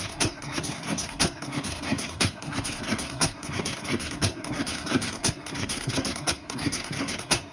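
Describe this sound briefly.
Bamford 5hp single-cylinder stationary engine running, with regular sharp exhaust beats over a steady mechanical clatter.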